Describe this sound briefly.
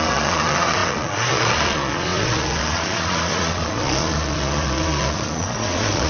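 A burnout car's engine held at high revs, the pitch wavering up and down as the throttle is worked, with the rear tyres spinning on the pad.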